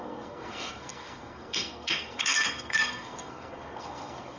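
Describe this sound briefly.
A metal wheel spacer clinking against the wheel studs and rotor hub as it is worked off.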